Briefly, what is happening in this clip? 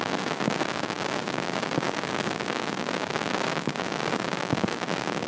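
Steady hiss of a low-quality microphone.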